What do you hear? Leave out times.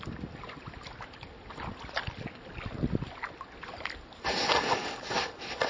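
Kayak paddling: the paddle blades dip and splash in the lake water, with drips and small knocks throughout.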